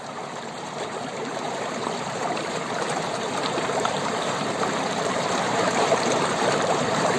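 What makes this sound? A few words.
stream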